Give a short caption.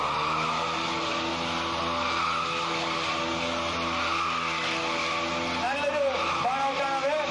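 Sport motorcycle engine held at high, steady revs while the rear tyre spins on concrete in a circling burnout.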